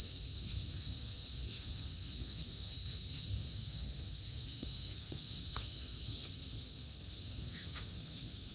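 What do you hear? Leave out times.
A steady, high-pitched insect chorus that drones on without a break, with a few faint short chirps here and there.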